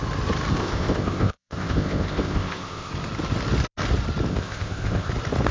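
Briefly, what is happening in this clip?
A moving vehicle's engine and road rumble as it travels along a dirt road, with a faint whine that rises slowly in pitch and falls again. The sound cuts out completely for a moment several times.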